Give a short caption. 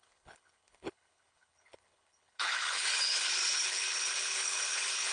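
An angle grinder runs against metal, throwing sparks.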